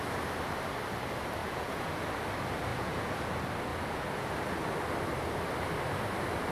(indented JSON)
{
  "title": "前洲子, 淡水區, New Taipei City - At the beach",
  "date": "2016-04-15 09:42:00",
  "description": "At the beach, Aircraft flying through, Sound of the waves\nZoom H2n MS+XY + H6 XY",
  "latitude": "25.22",
  "longitude": "121.44",
  "altitude": "3",
  "timezone": "Asia/Taipei"
}